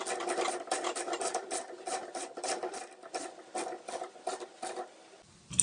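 Wrench tightening the nylon lock nut on an outboard propeller shaft: a fast run of rasping clicks, about four or five a second, that stops about five seconds in.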